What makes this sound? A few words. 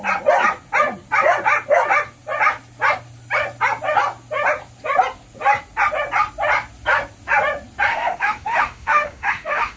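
dog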